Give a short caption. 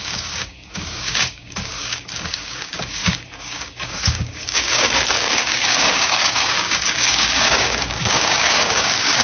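Thin sewing-pattern tissue paper crinkling and rustling in irregular spells as it is handled and smoothed down by hand.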